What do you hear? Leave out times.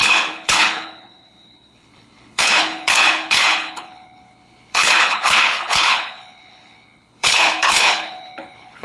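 Hammer blows on the steel blower housing of an old oil burner, knocking a stuck section loose.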